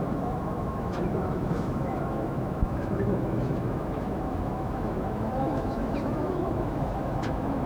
Astronomical Tower
Combination of Bells ringing on a Sunday at noon